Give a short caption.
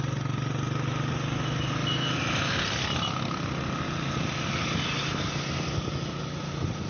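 Motorcycle engine running steadily under way, recorded from the rider's seat, with wind rushing over the microphone.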